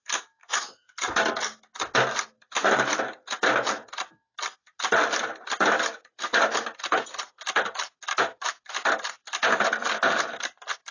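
Rossi Gallery .22 LR pump-action rifle being cycled by hand again and again: the slide racking back and forth in quick metallic clacks and scrapes as the bolt strips, chambers and ejects round after round, with the ejected cartridges clinking into an aluminium foil pan. Every round is feeding cleanly now that the magazine tube follower has been deburred.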